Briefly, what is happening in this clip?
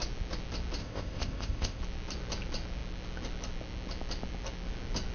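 Fan brush tapping oil paint onto a stretched canvas.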